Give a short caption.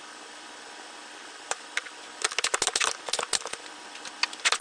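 Scattered clusters of light clicks, taps and knocks as wooden frame pieces and hand tools are handled on a workbench.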